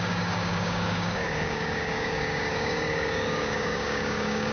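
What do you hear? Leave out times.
Vintage farm tractor engines running steadily as several tractors drive past one after another, dust rising from the dirt road. The engine note changes abruptly a few times as a different tractor comes into hearing.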